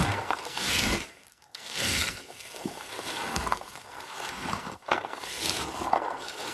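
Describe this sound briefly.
Plastic berry picker raked again and again through blueberry bushes, the leaves and twigs rustling and scraping with each stroke in an uneven run.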